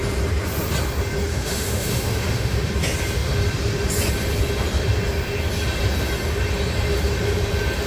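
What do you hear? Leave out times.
A freight train of tank cars passing at speed, a steady rumble with the wheels clacking irregularly over rail joints and crossings.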